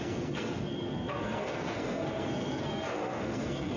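Rotor aluminium die-casting machine running, with a steady mechanical noise and several sharp clanks as its rotary table indexes to the next station. A thin, high beep-like tone sounds on and off.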